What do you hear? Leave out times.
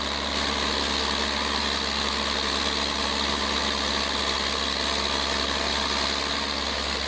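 Massey Ferguson 1200 tractor's six-cylinder diesel engine running steadily under load as it pulls a four-furrow plough through the soil.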